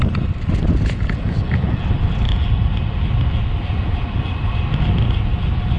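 Wind buffeting the microphone of a camera on a moving bicycle, a steady low rush with tyre and road noise underneath. A few faint clicks come in the first two seconds.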